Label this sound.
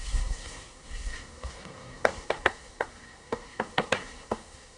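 chalk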